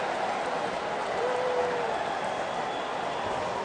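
Hockey arena crowd noise, a steady hubbub just after a goal, with one voice briefly holding a note about one and a half seconds in.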